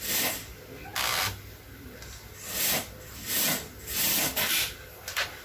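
Hands wiping an LCD panel's glass with a tissue and smoothing a sheet of plastic polarizer film over it: a string of short rustling swishes, with one sharper click about two-thirds of the way through.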